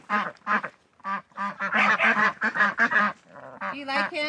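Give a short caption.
White domestic ducks quacking loudly in long, rapid bouts of repeated quacks.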